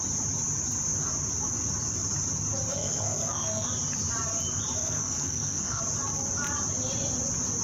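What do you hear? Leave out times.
A steady, high-pitched chorus of insects trilling without a break, over a low background rumble, with a few faint short sounds scattered through it.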